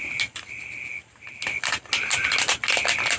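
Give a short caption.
Crackling of a plastic spice packet being handled, opened and emptied of chili powder, in two bouts of sharp crinkles. A high-pitched chirp repeats in short bursts between them.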